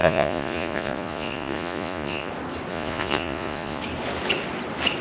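Footsteps walking over dry grass: a few soft, irregularly spaced steps over a steady outdoor hiss.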